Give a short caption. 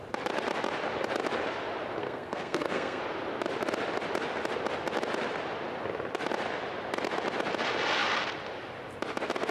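Aerial fireworks display: a continuous barrage of shell bursts and crackle.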